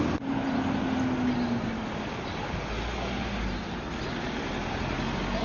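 Street traffic: a car driving past close by, its engine tone sinking slightly as it moves off, over steady road noise.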